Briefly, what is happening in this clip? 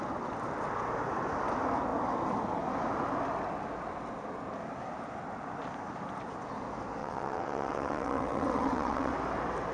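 Street traffic noise: cars passing on the road.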